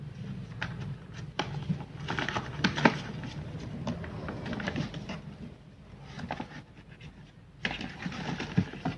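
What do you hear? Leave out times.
Sheets of paper crinkling and rustling as two kittens wrestle on them.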